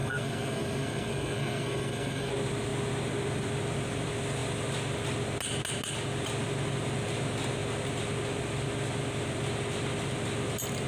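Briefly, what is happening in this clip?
Sharp metallic clinks and taps of steel tools and parts knocking against a truck PTO housing and shaft as it is worked on by hand.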